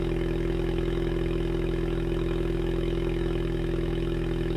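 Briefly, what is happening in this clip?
2019 Ford Mustang EcoBoost's turbocharged 2.3-litre four-cylinder, heard at its quad tips through the active exhaust, on a cold start.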